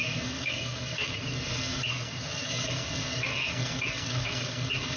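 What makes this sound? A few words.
wok stir-frying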